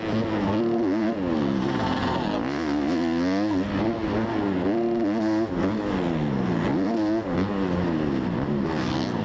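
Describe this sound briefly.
250cc four-stroke supercross bike engine heard from the rider's helmet camera, revving up and dropping again and again as the throttle is opened and chopped through the turns and jumps.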